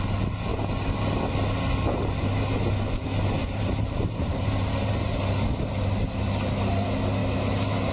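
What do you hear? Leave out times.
Deutz-Fahr Agrotron M650 tractor engine running steadily as it pulls a Pöttinger Europrofi Combiline 5510 loader wagon along a grass swath, its pickup gathering the grass. A low, even hum with a haze of noise above it.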